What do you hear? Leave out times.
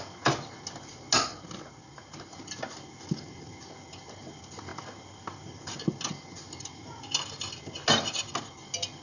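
Hands handling wires and small plastic connectors while fitting a refrigerator's defrost bimetal thermostat and thermal fuse.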